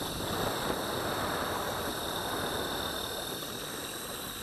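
Electric mountainboard riding over asphalt: a steady rushing of tyres on the rough surface mixed with wind on the microphone, growing a little louder about half a second in, with a constant thin high whine on top.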